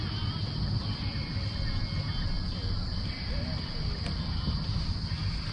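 Outdoor river-bank ambience: a steady, high insect drone, over a low rumble of wind on the microphone.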